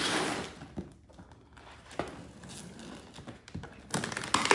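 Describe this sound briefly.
Packing tape being peeled and ripped off a cardboard shipping box, with the cardboard rustling and scraping under the hands.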